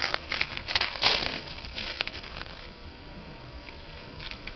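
Dry leaf litter and twigs crackling and rustling under the paws of a golden jackal walking away, in a flurry of short crackles over the first three seconds and a few faint ones near the end, over a steady hiss from the trail camera.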